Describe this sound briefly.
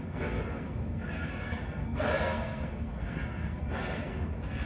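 A man breathing hard, in through the nose and out through the mouth, recovering from exertion between exercise sets.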